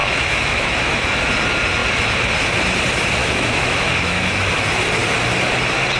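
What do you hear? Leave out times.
Ocean waves washing on a beach.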